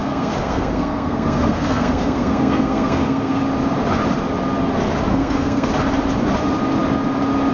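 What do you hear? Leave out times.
Dennis Dart SLF bus with Alexander Enviro 200 body heard from inside, driven hard: the engine runs steadily under load with a whine that rises and falls in pitch several times, over constant road noise.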